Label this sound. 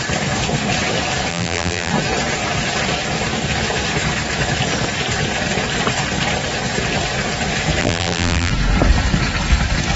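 running water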